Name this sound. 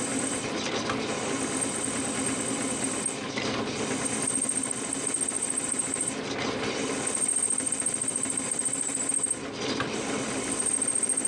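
drill press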